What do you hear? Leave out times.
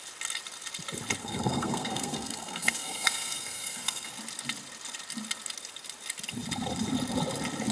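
A scuba diver breathing underwater through a regulator.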